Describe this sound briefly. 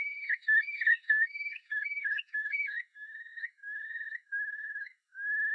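Clear whistled notes at a fairly high pitch.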